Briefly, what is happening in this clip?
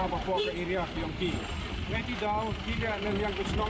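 A man talking continuously, over the steady low hum of an idling engine.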